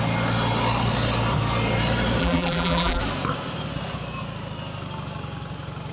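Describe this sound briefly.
Late-1950s McCormick International Farmall FU235 tractor's petrol engine running steadily with an even beat.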